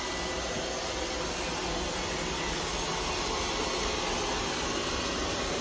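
Robot vacuum cleaner running, a steady hiss from its suction motor and spinning side brush as it drives along the floor.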